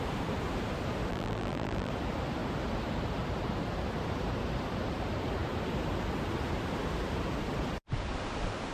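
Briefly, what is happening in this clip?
Steady rushing of a mountain stream.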